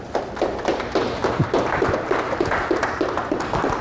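Audience applauding: many overlapping claps, fullest about two seconds in and thinning toward the end.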